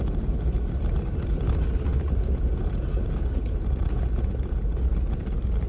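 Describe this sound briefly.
Off-road vehicle driving on a rough dirt trail: a steady low rumble of engine and tyres with a rough, rattly texture.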